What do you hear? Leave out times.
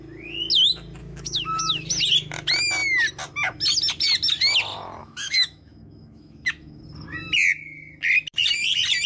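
A young jalak suren (Asian pied starling) and a jalak nias (Nias hill myna) calling back and forth with loud, rapid chirps, whistles and squawks.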